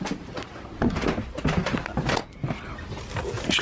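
Handling and rummaging noise: objects and cardboard boxes on a shelf being moved about, giving scattered knocks and rustling, with a sharp click about two and a half seconds in.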